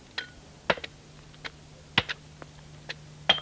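Axe blows chopping into a felled oak log, about eight sharp strikes at roughly two a second, a few with a brief metallic ring.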